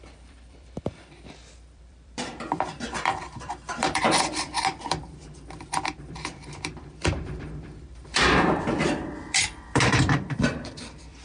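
Handling noise of hands and tools working under a washing machine: scattered clicks, scrapes and rubs, with two louder thuds in the second half.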